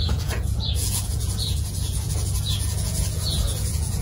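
Light, repeated shakes of a pepper shaker over a bowl of egg batter, about two faint scratchy ticks a second, over a low steady hum.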